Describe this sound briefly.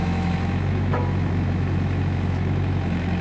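Komatsu PC40MR-8 mini excavator's diesel engine running steadily while the boom and arm are worked hydraulically.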